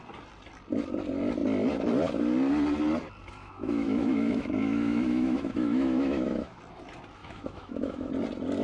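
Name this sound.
motorcycle engine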